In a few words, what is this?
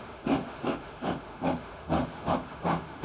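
steam locomotive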